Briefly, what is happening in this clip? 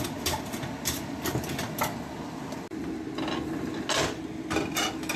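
Cooking oil heating in a non-stick frying pan, giving off scattered small ticks and pops.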